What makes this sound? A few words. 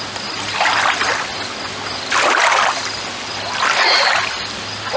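water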